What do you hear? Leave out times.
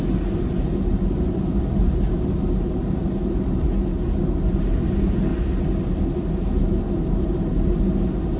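Steady low road and engine rumble heard inside a moving car, driving on a rain-soaked road.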